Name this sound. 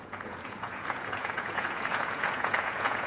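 audience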